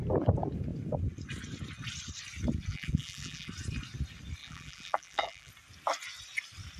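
Sliced mushrooms and onions sizzling in oil in a pot as they are stirred with a utensil. The steady sizzle comes in about a second in, with soft wet stirring knocks and a few sharp clicks of the utensil against the pot near the end.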